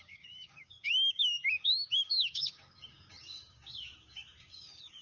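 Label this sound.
magpie-robin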